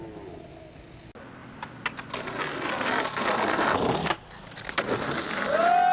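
Skateboard riding along a rough concrete ledge: a loud scraping rush of wheels and trucks on concrete, then a sharp clack about five seconds in as the board comes down. Near the end a long, held yell of cheering from onlookers.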